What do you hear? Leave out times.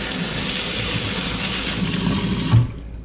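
Kitchen faucet running at full flow into the sink, its blocked filter screen cleaned out and flow restrictor removed.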